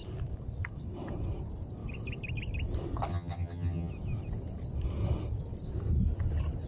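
Rustling grass and camera-handling noise as the camera is moved through tall grass, with a few light clicks. A bird gives two quick runs of chirps between about two and four seconds in, and a dull thump comes about six seconds in.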